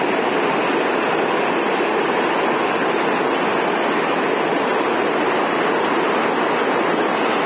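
Muddy floodwater rushing in a fast, churning torrent: a steady, dense noise that never lets up.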